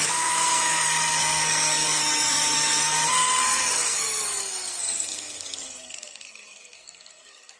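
Electric biscuit joiner switched on, its motor whining up to speed, running steadily while it plunges a slot into the end of a pine board, then switched off and winding down with a falling whine that fades out over about four seconds.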